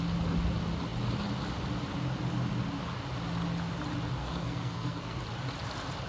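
Sea waves washing steadily, with a low motor drone that fades in and out over them.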